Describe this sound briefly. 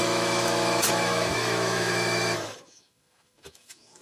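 Air compressor motor running with a steady hum.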